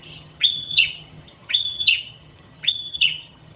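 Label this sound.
tailorbird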